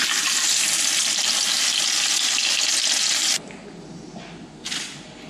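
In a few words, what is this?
frying pan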